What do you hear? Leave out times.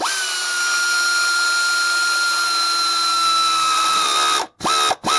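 Power drill driving a socket on the alternator's belt-adjusting bolt to tension the serpentine belt: a couple of clicks as the socket goes on.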